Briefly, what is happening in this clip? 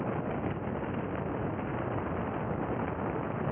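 Steady, loud wind rush buffeting the microphone of a motorcycle riding at about 40 to 55 km/h, with the bike's running noise blended in underneath.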